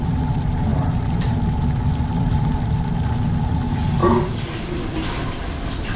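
Cooked pasta being drained: its hot water pours off in a steady rush that ends with a knock a little past three and a half seconds in, then a lighter crackle.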